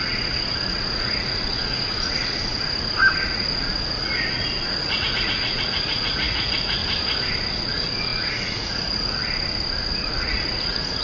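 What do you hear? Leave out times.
Eastern whip-poor-will singing.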